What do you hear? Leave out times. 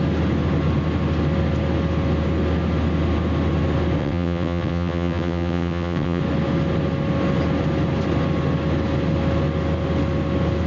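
Steady cabin noise of an Airbus A321-231 in flight, heard inside the cabin over the wing: the deep, even drone of its IAE V2500 turbofans and the airflow, with a steady hum throughout.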